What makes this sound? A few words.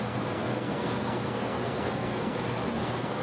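soda fountain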